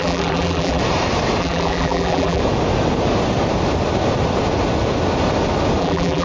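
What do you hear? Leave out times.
Model jet aircraft in flight, heard from a camera under its wing: a steady, loud rush of airflow mixed with the noise of its 8 kg-thrust turbojet engine.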